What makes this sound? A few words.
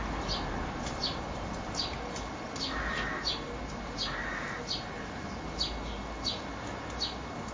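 sparrow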